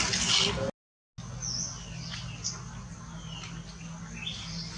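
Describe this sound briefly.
Outdoor ambience with birds chirping now and then.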